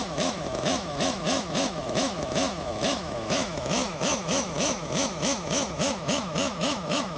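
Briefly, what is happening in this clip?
Nitro RC buggy's glow engine running.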